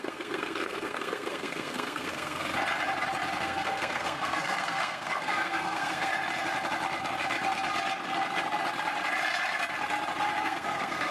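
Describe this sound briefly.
Vibratory plate compactor running steadily, its small engine and vibrating plate tamping fresh asphalt around a cast-iron manhole cover.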